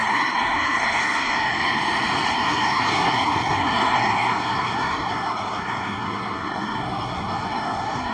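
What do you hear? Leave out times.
Steam jetting out of the ground from volcanic fumarole vents: a loud, steady hiss without a break.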